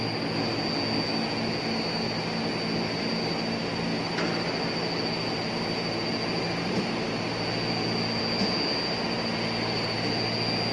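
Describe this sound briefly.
Plastic extrusion line running.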